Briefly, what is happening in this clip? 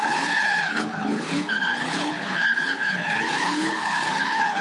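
Car spinning donuts: its tyres squeal steadily without a break while the engine revs in repeated short rising pulls.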